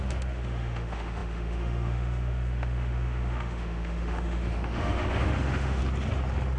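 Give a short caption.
Toyota RAV4 TRD Off-Road driving slowly over a rocky dirt trail, heard from beside the front wheel: the tyres crunch and pop over gravel and stones, with several louder crunches, over wind rumble and a low steady drone.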